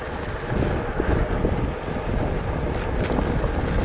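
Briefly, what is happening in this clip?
Wind buffeting the microphone during a Onewheel ride, a loud, gusty rumble with a faint steady hum underneath.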